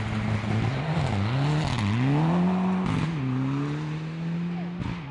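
Rally car engine at full effort on a gravel forest stage, passing and pulling away. The revs dip and climb back three times, then drop and settle lower near the end.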